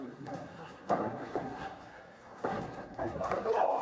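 Two sudden loud thuds of wrestlers' impacts in a wrestling ring, about a second and a half apart.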